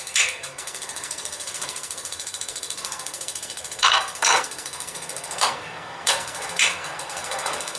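About six sharp clicks and knocks of a steel screwdriver being handled and set down on a stone worktop, a close pair about three and a half seconds in, over a faint steady background.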